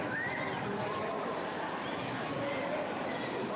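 Crowd hubbub: many voices talking and calling out at once, steady throughout, with a brief sharp sound right at the end.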